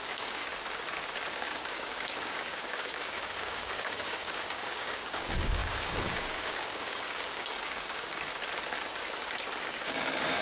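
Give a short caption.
Steady rain falling, a constant hiss dotted with the ticks of single drops.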